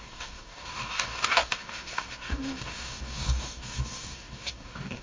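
A sheet of thick scored card being handled and folded: crisp rustles and light taps, with a stretch of rubbing about halfway through as the fold is pressed down.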